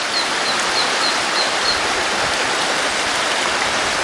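Shallow brook running over rocks, a steady rush of water. In the first two seconds a small bird repeats a short high chirp about three times a second.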